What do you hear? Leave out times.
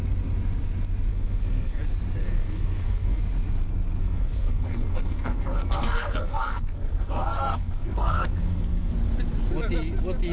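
Car driving, heard from inside the cabin: a steady low road and engine rumble.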